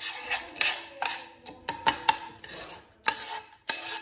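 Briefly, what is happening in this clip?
Metal spoon stirring dry popcorn kernels in melted ghee in a metal pan: a dense run of scraping and rattling clicks against the pan.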